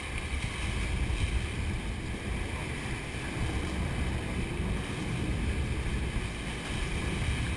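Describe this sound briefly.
Sportfishing boat under way: a steady low rumble with the rush of the churning wake and wind buffeting the microphone.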